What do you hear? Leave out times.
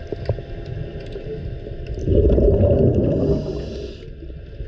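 Underwater sound picked up by a submerged camera.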